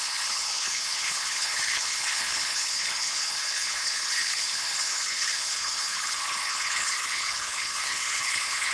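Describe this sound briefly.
Walk-behind diamond concrete floor grinder and its dust extractor running steadily as the grinder cuts the concrete, a constant high hiss with little low rumble.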